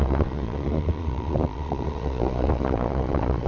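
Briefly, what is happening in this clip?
Motor vehicle on the move: steady engine and road rumble with wind buffeting the microphone.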